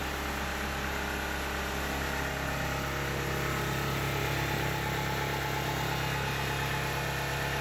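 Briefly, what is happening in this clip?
Kubota DC70 combine harvester's diesel engine running steadily, heard up close at the open engine bay.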